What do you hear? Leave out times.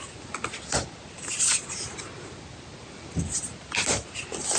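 Tarot cards being handled one at a time, lifted off the deck and laid back down.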